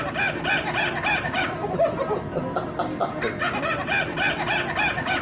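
Toy chimpanzee giving a rapid string of chattering monkey calls, short arching hoots at about four or five a second.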